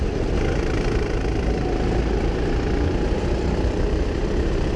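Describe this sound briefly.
Go-kart engine running hard through a lap, loud and steady.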